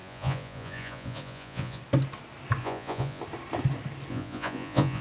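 Homemade PVA-glue-and-borax slime being kneaded, stretched and pressed against a table by hand, making quiet irregular sticky clicks and soft pats.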